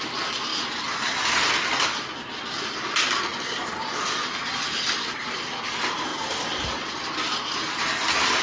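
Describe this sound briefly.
Carrera GO!!! 1:43 slot car, a Chevrolet Corvette Z06/C7.R model, running laps on a plastic slot track: a steady whirring and rattling of its small electric motor and wheels on the track, with three sharp clacks along the way.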